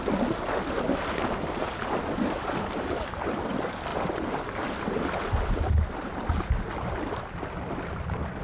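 Feet splashing through shallow seawater as someone wades steadily out, a continuous wash of small splashes. A few low thumps on the microphone about five and a half seconds in.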